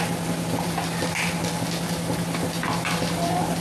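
Plastic sachet of tomato paste being squeezed out over diced eggplant in a stainless steel pan: a few faint clicks and crinkles over a steady low hum.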